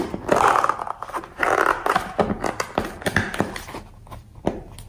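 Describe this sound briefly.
Small plastic toys and containers handled close to the microphone. Scattered sharp clicks and taps come first.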